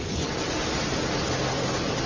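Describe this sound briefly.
Steady, loud rushing of seawater, an even noise with no breaks, with a faint low tone underneath.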